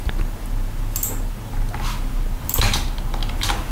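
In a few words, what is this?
computer keyboard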